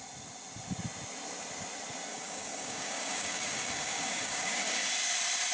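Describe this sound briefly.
Well pressure hissing out through an oil-well wellhead's gate valve as its handwheel is turned open before swabbing.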